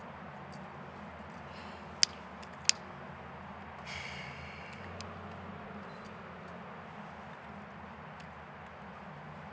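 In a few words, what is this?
lighter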